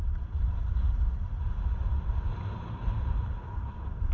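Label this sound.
wind noise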